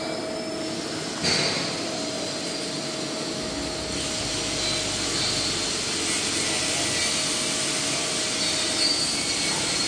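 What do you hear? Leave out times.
Steady welding-shop noise.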